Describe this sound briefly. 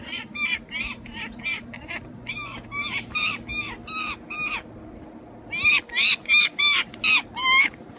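A bird of prey calling in rapid runs of short, sharp, repeated cries.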